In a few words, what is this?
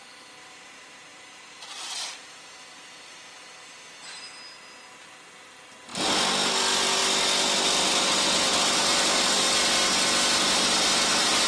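block making machine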